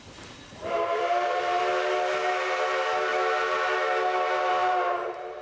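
Steam whistle of a 1920-built 4-6-0 narrow-gauge steam locomotive sounding one long blast of about four seconds, several notes at once, that cuts off sharply. Before it, the train's wheels click over the rail joints.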